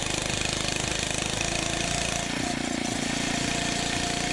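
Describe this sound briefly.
Phatmoto Rover's 79cc four-stroke single-cylinder engine running steadily while the bike is ridden.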